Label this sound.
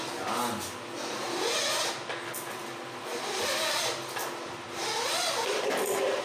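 voices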